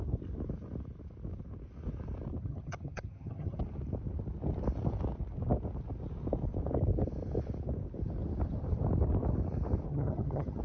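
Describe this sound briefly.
Wind buffeting the microphone.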